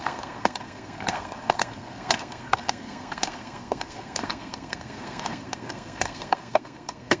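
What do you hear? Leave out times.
Chopsticks stirring noodles in an aluminium military mess-kit pot, clinking and tapping sharply and irregularly against the metal, over the steady hiss of a gas camp stove burner.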